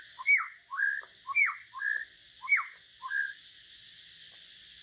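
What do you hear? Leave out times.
Caged common hill myna and white-rumped shama singing: two runs of quick, clear, down-slurred whistles.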